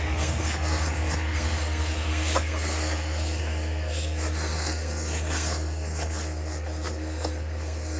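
Dry fallen leaves rustling and crunching as a digging tool is worked down through a deep leaf mulch. A steady low rumble runs underneath and cuts off suddenly near the end.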